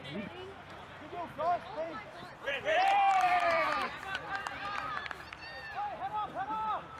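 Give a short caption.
Several voices shouting and calling to one another across an open sports field, overlapping and mostly unclear.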